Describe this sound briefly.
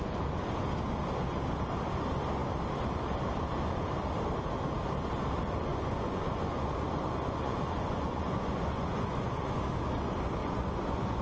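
A 1999 Mazda Miata's 1.8-litre four-cylinder engine accelerating at full throttle.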